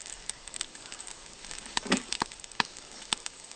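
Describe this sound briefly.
Camp cooking being set up.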